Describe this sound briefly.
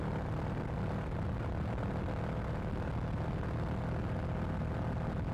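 Royal Enfield Classic 350 (BS6) single-cylinder engine and exhaust running steadily at highway cruising speed, throttle held constant.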